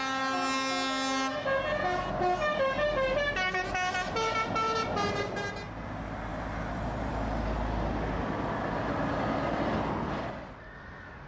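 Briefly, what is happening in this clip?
Heavy show trucks driving past on a road, engines running, sounding their air horns again and again in short notes of changing pitch.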